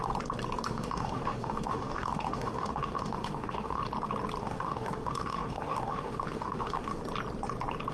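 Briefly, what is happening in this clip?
Thin stream of coffee from a Keurig K-Express single-serve brewer trickling steadily into an enamel mug, with many small irregular splashes.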